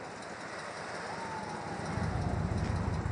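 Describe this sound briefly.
City street traffic noise.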